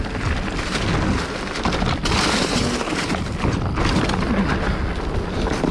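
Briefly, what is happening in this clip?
Mountain bike riding over a rough trail: a steady noisy rush with many quick rattles and knocks from the tyres and bike, and heavy low rumble typical of wind on the microphone.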